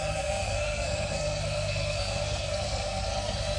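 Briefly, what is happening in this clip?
Radio-controlled toy excavator's small electric motors and plastic gearboxes whirring steadily as it slews round and works its arm, with a low hum beneath the whine.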